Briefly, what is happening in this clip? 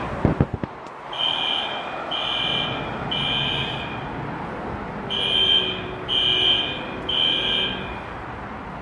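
Building fire alarm sounding in the temporal-three evacuation pattern.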